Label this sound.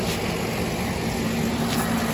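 cat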